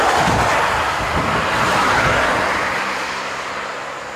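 A vehicle passing by: a rush of road noise that swells to its loudest in the first couple of seconds, then fades away, with a faint engine hum in the middle.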